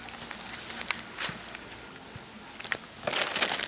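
Tent fabric rustling and crinkling as it is handled over the dome tent's poles, in short bursts with a sharp click about half a second in and a longer rustle near the end.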